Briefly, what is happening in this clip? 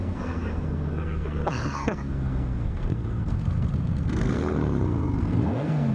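Motorcycle engines running steadily.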